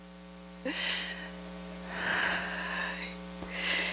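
A woman breathing audibly in three breathy gasps, the middle one the longest, over a faint steady hum.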